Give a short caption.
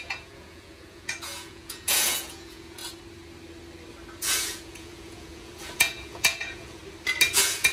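Hammer strikes on metal at a small anvil, in quick runs of several light blows with short pauses, as wooden handles are fitted onto brick trowels. A steady hum runs underneath.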